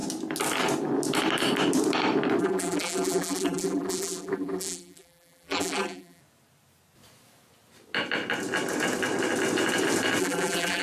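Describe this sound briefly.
Many glass marbles clattering on a wooden marble-run track. After a short pause they set off together down its wavy grooves in a steady, even rattle.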